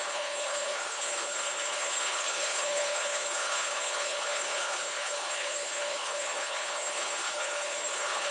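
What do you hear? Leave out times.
Bissell CrossWave wet-dry vacuum running steadily while it cleans wet tile: an even motor noise with a steady hum and a high whine that hold unchanged.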